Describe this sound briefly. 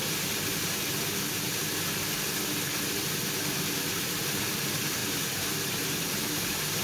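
Robot Coupe commercial food processor motor running at full speed, grinding toasted sourdough bread into breadcrumbs.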